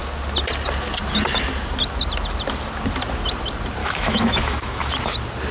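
Young chickens making short, high chirps every second or so, with scattered light clicks and taps.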